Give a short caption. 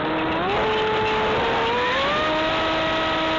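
Motor and propeller of an RC flying wing heard from its onboard camera, under loud wind rush on the microphone.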